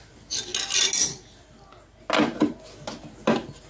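A metal hand tool working on a lawn mower deck: a brief rattling scrape about a second in, then four sharp metallic clicks as the tool knocks against the deck while bolts are undone.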